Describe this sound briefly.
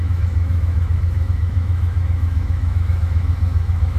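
Diesel freight locomotive engine running: a steady, deep, rapidly pulsing rumble that grows slowly louder.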